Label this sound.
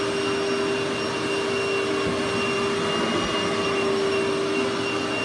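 vacuum cleaner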